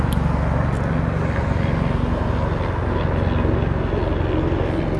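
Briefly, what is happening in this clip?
Steady rumble of a bicycle rolling over pavement, with wind on the microphone. A car passes.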